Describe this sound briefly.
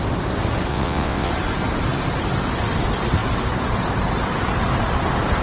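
Steady city street noise from traffic, with low rumbles of wind on the microphone.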